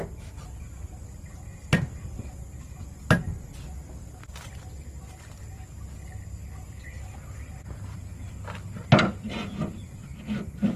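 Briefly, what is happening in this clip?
Scattered sharp knocks and taps over a faint steady background.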